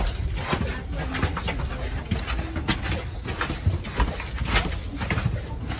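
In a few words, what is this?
footsteps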